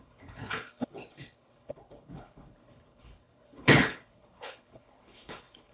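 Light plastic clicks and one sharp knock about three and a half seconds in, as metal beaters are handled and fitted into an electric hand mixer.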